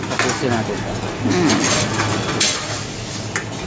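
Aluminium drink cans being fed one by one into a T-710 reverse vending machine for bottle and can returns, with a few sharp metallic clanks as cans are pushed in and taken by the machine. The loudest clank comes a little past halfway.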